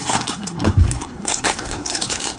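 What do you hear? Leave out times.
Bowman Chrome trading-card pack wrappers crinkling and tearing as they are opened by hand. The cards inside are handled and shuffled.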